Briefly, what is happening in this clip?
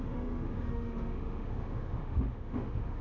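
Izu Hakone Railway 13000 series electric train running, heard from inside.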